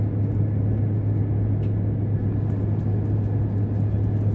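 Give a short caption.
Jet airliner cabin noise in cruise flight: a loud, steady rush of engine and airflow noise with a strong low hum and a faint steady high whine.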